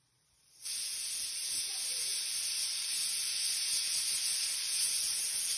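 Prestige pressure cooker venting steam through its weight valve, a steady hiss that starts suddenly about half a second in, as the cooker comes up to pressure.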